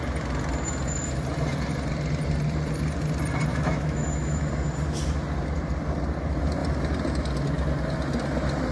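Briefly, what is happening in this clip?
Cat 247B compact track loader's diesel engine running steadily as the machine drives and turns on its rubber tracks.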